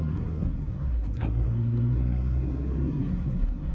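Toyota GR Yaris's turbocharged 1.6-litre three-cylinder engine heard from inside the cabin, its revs held steady for a couple of seconds instead of dropping, then falling away near the end. This is the engine's rev hang, which the tuner calls very bad on this car and not normal.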